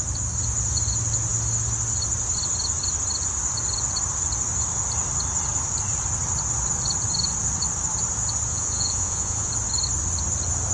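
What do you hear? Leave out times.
Insects trilling in a steady, high-pitched chorus.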